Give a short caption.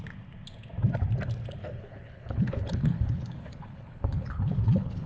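Underwater water noise picked up by a GoPro as a hooked fish is reeled up.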